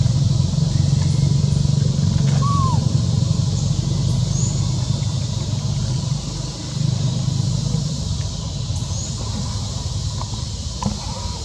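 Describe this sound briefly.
Outdoor ambience.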